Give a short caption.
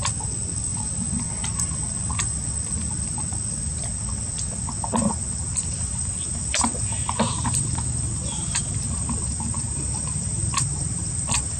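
A steady high-pitched drone of insects, with many short sharp clicks and crackles scattered over it.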